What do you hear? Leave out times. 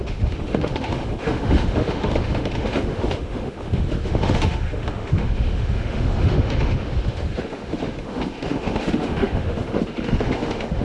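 Mountain bike rolling fast down a rough, stony trail: tyres crunching over loose rock, with constant rattling and knocking clicks from stones and the bike. Wind buffets the microphone under it all.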